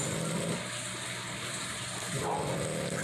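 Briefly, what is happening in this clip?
Two-week-old American Bully puppy breathing noisily.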